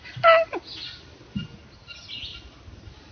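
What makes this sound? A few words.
animal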